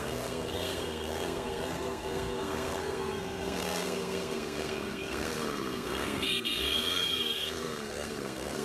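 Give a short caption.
Motorcycles running along a road, their engine note wavering up and down in quick, regular waves over a steady hum.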